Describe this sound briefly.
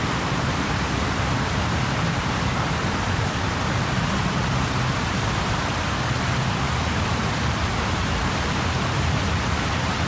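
Steady rushing hiss of a large fountain's water jets splashing, with the low rumble of road traffic underneath.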